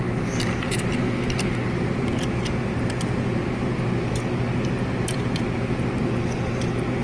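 Steady low background hum and hiss, with a few faint high ticks scattered through it.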